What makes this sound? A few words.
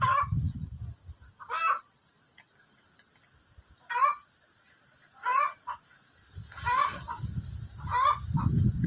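bird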